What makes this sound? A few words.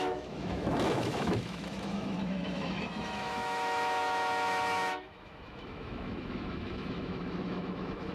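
train horn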